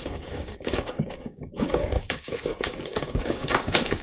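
Knife cutting the packing tape on a cardboard box, with scraping and rustling and irregular small clicks.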